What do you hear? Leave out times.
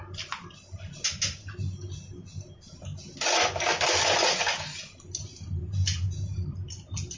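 Chopsticks clicking and clinking against a ceramic plate and bowl while eating.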